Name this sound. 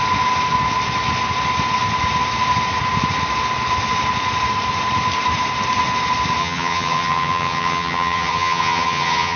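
machine hum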